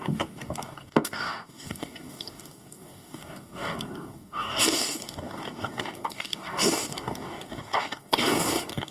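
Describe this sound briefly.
Close-miked eating of spicy fire noodles with cheese: wet slurps of noodles in several bursts, with chewing and small mouth clicks between them.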